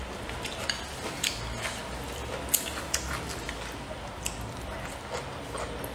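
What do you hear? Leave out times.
Eating sounds: chewing a mouthful of rice and braised pork, with scattered light clicks of wooden chopsticks against the bowl.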